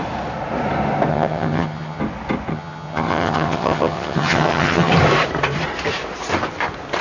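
Clicks, knocks and rustling of the camera being handled inside a telehandler cab, busiest and loudest about halfway through.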